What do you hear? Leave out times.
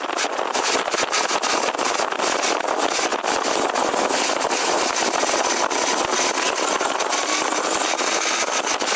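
Suzuki GT550 two-stroke triple motorcycle with a sidecar running on the move, its pitch rising a few times as it accelerates, under a loud, steady rushing noise.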